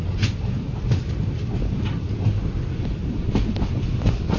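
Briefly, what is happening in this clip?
Passenger train running at speed, heard from an open coach doorway as it crosses a river bridge.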